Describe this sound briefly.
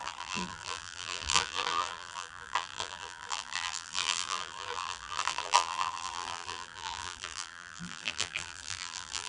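Twine rustling and scraping as it is wound by hand around a plastic flower pot, with quiet, scattered light clicks and scrapes as the pot is turned and handled.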